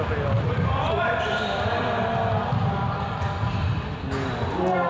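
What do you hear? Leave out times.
A handball bouncing on an indoor court floor during play, with irregular thuds of ball and feet and players and spectators shouting in a large sports hall.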